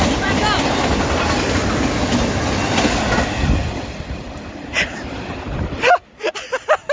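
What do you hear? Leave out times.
Intermodal freight train's container well cars rolling past close by, with steady wheel-on-rail noise and clickety-clack.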